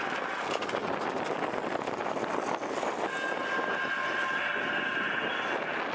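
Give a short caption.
Double-decker bus engine running as the bus drives past.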